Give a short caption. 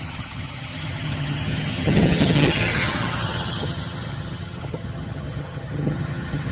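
Road traffic passing close by.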